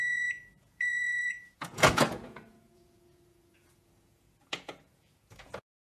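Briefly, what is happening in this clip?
Microwave oven.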